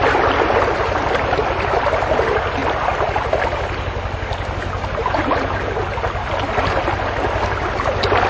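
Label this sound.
gold pan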